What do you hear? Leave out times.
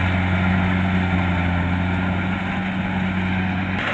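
Kubota DC-70 Plus rice combine harvester at work: its diesel engine runs at a steady pitch under the dense mechanical noise of the cutter and threshing drum.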